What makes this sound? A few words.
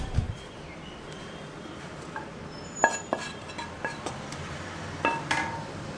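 steel bowl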